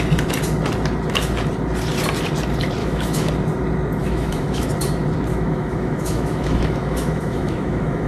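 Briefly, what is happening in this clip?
Small clicks and crinkly ticks of rice paper spring roll wrappers being handled, a sheet taken from the stack, wetted and laid flat on a wooden cutting board, over a steady low hum.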